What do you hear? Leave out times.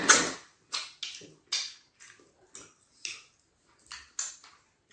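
Close-up eating sounds of fufu and ogbono (draw) soup eaten by hand: irregular short wet smacks and clicks of mouths and fingers.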